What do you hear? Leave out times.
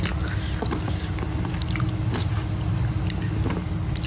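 Mouth chewing rice and duck meat eaten by hand: irregular sharp, wet clicks and crunches of chewing, over a steady low hum.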